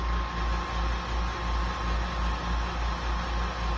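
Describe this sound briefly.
Hobby DIY CNC mill machining aluminium with an end mill.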